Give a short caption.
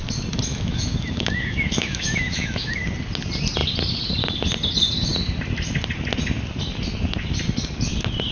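Wood fire of split logs crackling, with sharp pops at irregular intervals.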